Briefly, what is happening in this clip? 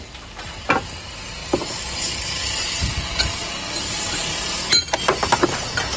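Brick hammer striking a clay brick held in the hand, trimming it to shape.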